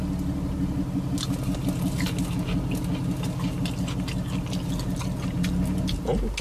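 Crunching and chewing of crispy fried chicken, a scatter of crisp clicks, over a steady low hum that stops about five and a half seconds in.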